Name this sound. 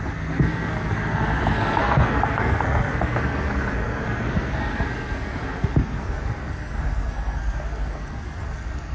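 fireworks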